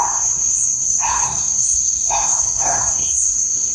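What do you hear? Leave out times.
Beagles baying in short pitched calls while trailing a rabbit.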